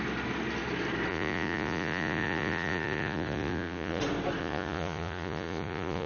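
MTZ-82 tractor's four-cylinder diesel engine running steadily, heard from inside the cab, with a high steady whine over it that fades out a little past halfway. There is a single light click about four seconds in.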